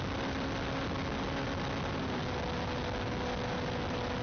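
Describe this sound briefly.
Benelli TNT600's inline-four engine pulling steadily at highway speed, its pitch slowly climbing.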